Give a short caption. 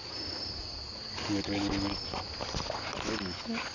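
Night insect chorus, a steady high-pitched trill, with several sharp knocks and rustles of handling as the camera is moved.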